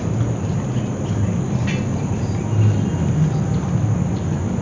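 Insects droning in a steady, high-pitched, unbroken hum over a low background rumble.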